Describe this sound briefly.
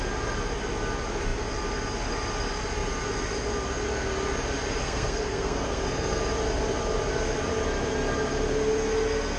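Heavy diesel engine running steadily with a droning whine over it, from the crane truck working the tree removal.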